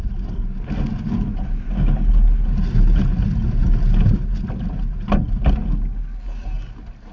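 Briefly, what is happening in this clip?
Wind buffeting the microphone on an Optimist-type sailing dinghy as it sails through chop, with water rushing past the hull and frequent short slaps and knocks as it meets the waves.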